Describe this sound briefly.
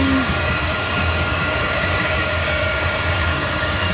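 Handheld craft heat tool blowing steadily, a fan's even whir and rush of hot air, drying a freshly applied layer of chalk paste.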